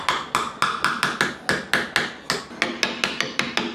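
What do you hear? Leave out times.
Hand woodworking tools, chisel and plane, working hardwood to cut dovetail joints.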